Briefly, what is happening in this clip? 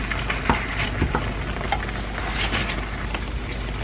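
Shrimp curry sauce of egg and milk sizzling in a frying pan while it is stirred with a wooden spatula, with scattered clicks and knocks of the spatula against the pan.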